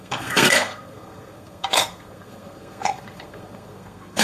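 Metal clatter of a stainless-steel pressure cooker lid being handled and fitted onto the pot: one loud clatter about half a second in, shorter knocks around two and three seconds in, and another clatter near the end.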